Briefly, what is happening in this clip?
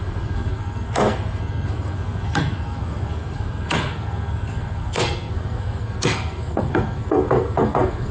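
A small block magnet clicking onto the steel body panels of a 1957 Chevrolet Bel Air wagon, set down and pulled off over and over.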